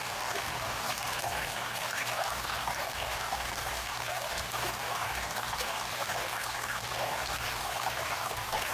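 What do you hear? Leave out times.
Aquarium air stone bubbling steadily in a fish tank, a continuous fizzing trickle of water, with a low steady hum underneath.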